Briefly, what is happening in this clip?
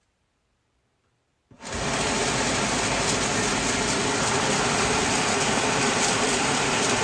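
Car heater blower motor in a freshly tacked-together sheet-metal housing, bench-tested.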